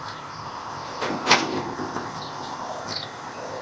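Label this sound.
birds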